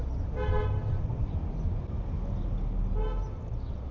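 A car horn gives two short toots about two and a half seconds apart, the first a little longer, over a steady low rumble of street traffic.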